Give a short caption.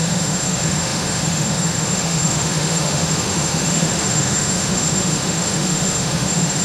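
Marine One, a Sikorsky VH-3 Sea King helicopter, running on the ground with its turbine engines and rotor. It makes a steady, loud noise with a low drone and a thin high whine.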